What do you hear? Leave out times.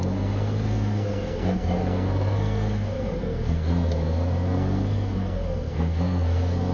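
Heavy truck's diesel engine heard from inside the cab, running under load as the truck pulls along the street, its pitch shifting up and down several times as the revs change.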